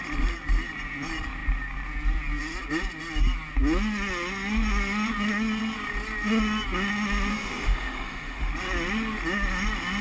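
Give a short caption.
Kawasaki 85cc two-stroke motocross bike engine revving hard.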